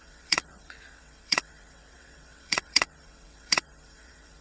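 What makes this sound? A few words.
computer clicks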